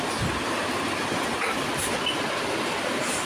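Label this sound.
dog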